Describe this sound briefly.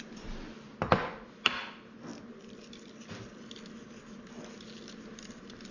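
Halved butternut squash being seasoned with salt and pepper.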